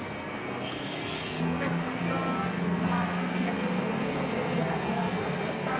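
Steady road traffic noise, with a motor vehicle's engine hum growing louder about one and a half seconds in and fading near the end. Voices talk faintly underneath.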